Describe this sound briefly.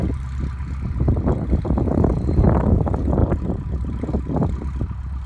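Continental O-200 four-cylinder engine and propeller of a 1963 Cessna 150 running at low taxi power, a steady low drone.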